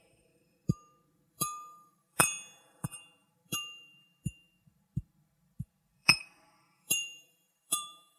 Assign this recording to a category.
Sound effects > Objects / House appliances